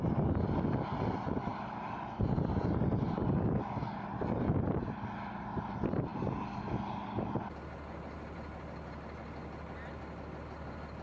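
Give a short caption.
Diesel engines of a combine harvester and a semi-truck running while the combine augers grain into the truck.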